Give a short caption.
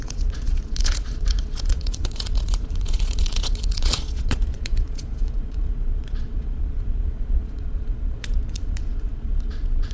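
Crinkling and tearing of small packaging, with scattered light clicks of handling, over a steady low electrical hum.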